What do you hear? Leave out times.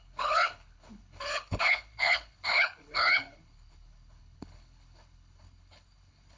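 Ayam Ketawa rooster giving its laughing crow.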